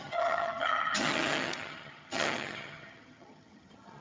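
A brief pitched call, then two loud thuds about a second apart, each followed by a short echo in a large hall.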